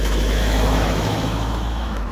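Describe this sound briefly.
A car driving past.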